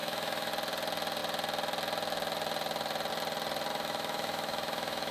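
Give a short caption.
Late-1960s Wilesco D24 live-steam model engine running light at a steady speed, belt-driving a small dynamo, with a continuous hiss of steam.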